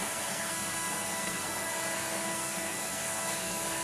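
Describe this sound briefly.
1988 Numatic Henry HVR200 vacuum cleaner running steadily on freshly fitted carbon brushes while its floor tool is pushed over a rug.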